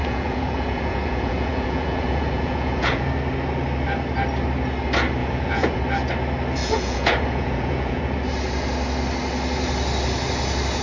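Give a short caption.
NRC 40TB wrecker running steadily as its hydraulic underlift is worked to fork and raise a food truck's front end, with the hum's low tone shifting as the lift moves.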